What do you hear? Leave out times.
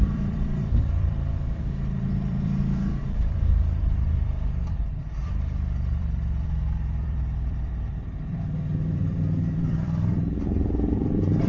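Ducati Monster 797's air-cooled L-twin engine running under way.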